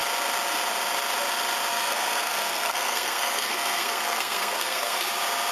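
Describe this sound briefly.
Electric gear motor driving the agitator of a 300-litre screw mixer for dry bulk products, running at a steady speed with an even, unchanging whine.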